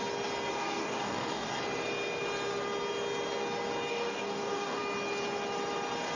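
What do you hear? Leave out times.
Adult-diaper converting machine running at production speed: a loud, steady mechanical rushing of rollers and cutters with several steady whines layered over it.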